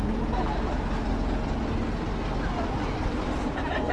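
Steady low rumble and hum of a truck engine running close by, mixed with the voices of passing pedestrians.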